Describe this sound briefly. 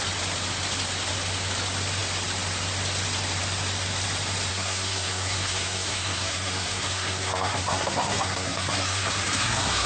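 Off-road utility vehicle's engine idling steadily in heavy rain, with rain pattering on the machine throughout.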